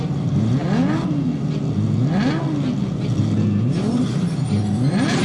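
Edited soundtrack of engine revving: a rev rises and falls back about every one and a half seconds over a steady low drone, repeating evenly like a loop.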